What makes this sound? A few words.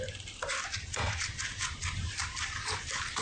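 whiteboard eraser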